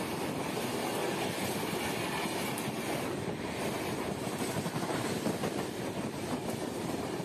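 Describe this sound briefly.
Dibrugarh Rajdhani Express coaches rushing past at close range on the adjacent track, heard from the open door of a moving train: a loud, continuous rush of air with the clickety-clack of wheels over rail joints.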